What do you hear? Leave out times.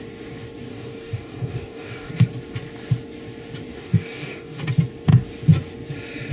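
Hands rolling and pressing a log of potato lefse dough on a wooden cutting board: soft, irregular thumps and rubbing.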